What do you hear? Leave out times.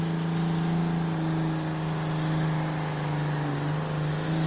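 Competition pulling tractor's engine at full throttle hauling the sled.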